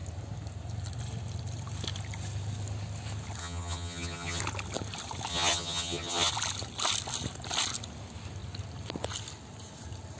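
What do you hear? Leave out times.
Water sloshing and trickling as a wet cast net is hauled out of a shallow muddy pond and drips on the bank.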